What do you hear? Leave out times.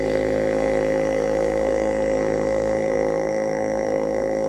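Small electric air pump switching on abruptly and running with a steady hum as it inflates a balloon.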